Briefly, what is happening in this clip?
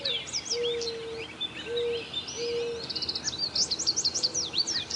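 Outdoor birdsong: songbirds chirping in quick bouts of high trills, over a steady background of outdoor noise.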